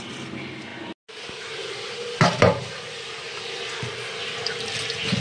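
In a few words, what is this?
sink tap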